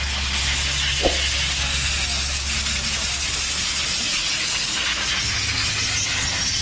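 Steady hissing noise with a low hum underneath, and a single sharp clink about a second in.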